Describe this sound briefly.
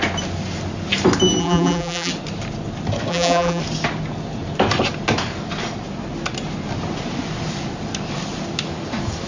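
Scattered light clicks and taps of a computer mouse and small items being handled on a workbench.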